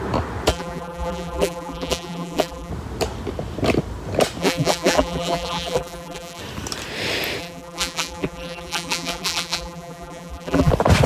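Plastic clicks and rattles of a LEGO brick gun being handled and its mechanism worked by hand: scattered sharp clicks, a quicker run of them about three and a half to four and a half seconds in, and a louder scuffle of handling near the end.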